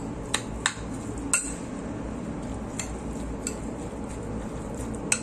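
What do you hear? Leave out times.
Metal spoon stirring a wet minced-meat and vegetable spring roll filling in a ceramic bowl, clinking against the bowl's side in irregular clicks, over a steady low hum.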